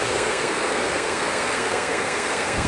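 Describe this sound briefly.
Ocean surf breaking and washing over a rocky shore, a steady rushing wash. Wind buffets the microphone now and then in short low thumps.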